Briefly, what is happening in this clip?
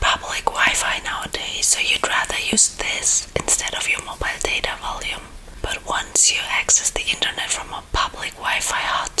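A woman whispering close to the microphone.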